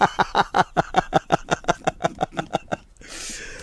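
A woman laughing hard in quick, even bursts, about six a second, tailing off after about three seconds, then drawing a breath.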